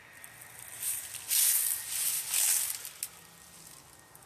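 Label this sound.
ambient noise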